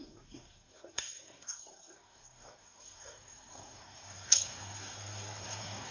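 Close-up eating sounds: soft wet lip smacks and chewing clicks as a person eats with her fingers, picking at meat on the plate. A sharper click about four and a half seconds in, followed by a soft steady hiss.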